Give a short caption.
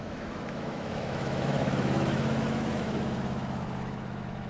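Several classic cars drive slowly past one after another, engines running at low speed.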